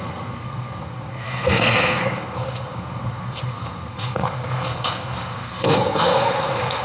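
A tennis ball machine shooting out a ball with a short rush of air about one and a half seconds in, a lighter knock of the ball bouncing on the court, then a sharp crack of a racket striking the ball on a forehand about five and a half seconds in, the loudest sound.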